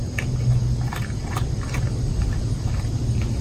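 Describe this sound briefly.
Golden retriever crunching Wheat Thins crackers off the ground, with scattered sharp crunches over a steady low hum.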